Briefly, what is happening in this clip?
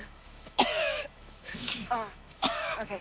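A young woman coughing and clearing her throat in a series of harsh, choked vocal sounds, struggling for breath.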